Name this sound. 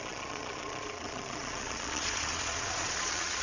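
car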